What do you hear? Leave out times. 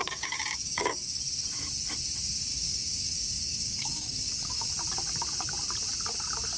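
A steady, loud, high shrill of insects.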